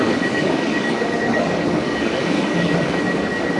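A busy station platform beside a standing passenger train: people's voices in the background and a steady high-pitched tone from the train.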